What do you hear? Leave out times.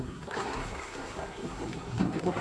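Water lapping against the hull of a small aluminium fishing boat, coming in uneven surges.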